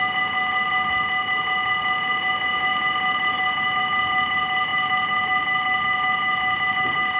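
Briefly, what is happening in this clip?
Level-crossing warning bell ringing without pause in a clear metallic tone, sounding while the red lights flash and the barriers are down, the signal that a train is approaching.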